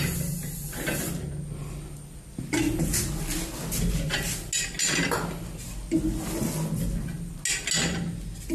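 Sharp metal clinks of a spanner and three-jaw bearing puller being worked on a 90 kW Siemens motor's shaft, coming in pairs a few seconds apart, the bearing stuck tight and coming off slowly. A WD-40 aerosol hisses for about the first second.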